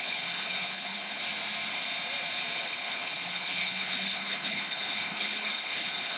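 Live steam locomotive venting a loud, steady hiss of steam that holds at an even level.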